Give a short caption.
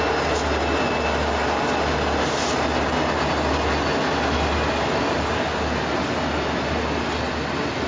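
Norfolk Southern double-stack intermodal freight train passing.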